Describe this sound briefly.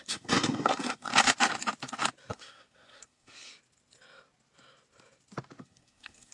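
Makeup items and containers being handled on a desk: scattered sharp clicks and taps.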